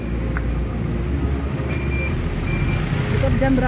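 A motor vehicle running on the road alongside: a continuous low engine rumble, with three short, high beeps in the first three seconds. A voice comes in near the end.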